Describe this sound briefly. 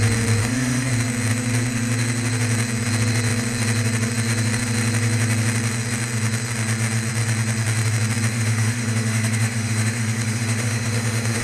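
A tricopter's electric motors and propellers buzzing steadily, heard close up from the aircraft's own onboard camera.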